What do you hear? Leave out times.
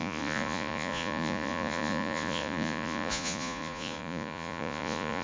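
Old Ruston Hornsby stationary diesel engine running steadily, its large flywheel spinning.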